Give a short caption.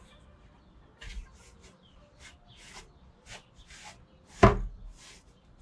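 Microfibre cloth rubbing over a painted 3D-printed plastic helmet in a run of short, quick wiping strokes.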